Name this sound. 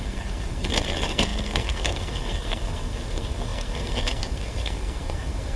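chip bag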